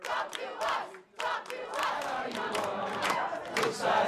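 A crowd of protesters chanting and shouting together, thin at first and fuller from about one and a half seconds in.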